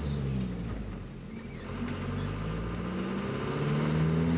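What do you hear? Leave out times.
A 1985 Mazda T3500 truck's small non-turbo engine, heard from inside the cab, accelerating through the gears.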